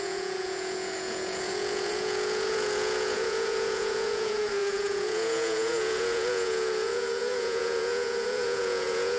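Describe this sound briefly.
QAV250 racing quadcopter's four brushless motors and propellers whining as heard from its onboard camera, the pitch rising and falling with the throttle.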